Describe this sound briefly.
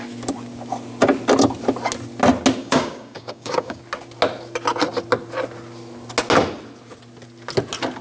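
Plastic trunk sill trim panel being pried up with a plastic trim tool: an irregular string of clicks, snaps and knocks as its clips pop loose and the panel is worked free. A faint steady low hum runs underneath.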